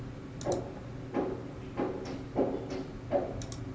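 A run of light clicks at a computer, about eight of them spaced unevenly over four seconds, made while the page is refreshed again and again.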